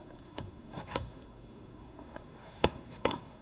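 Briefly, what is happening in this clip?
Irregular sharp plastic clicks and taps in small clusters, from a makeup applicator tapping and scraping in a glitter eyeshadow palette with a clear plastic lid.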